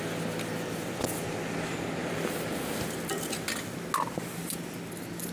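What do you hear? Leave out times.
Clicks and clinks of a camping stove kit being handled: a gas canister and stove taken out of a metal pot, the stove screwed onto the canister and its plastic legs snapped open. Under them runs a steady low engine drone.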